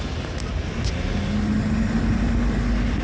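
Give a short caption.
Street traffic.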